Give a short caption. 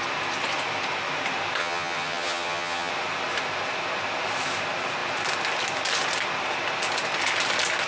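A saucepan of meat simmering on an induction hob, with a steady hiss of bubbling liquid.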